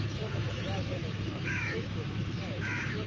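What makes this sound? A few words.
bird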